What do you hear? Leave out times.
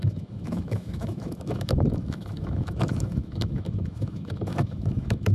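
Irregular small clicks and scrapes of a flat-tip screwdriver working at the black plastic locking clip on a seatbelt's electrical connector.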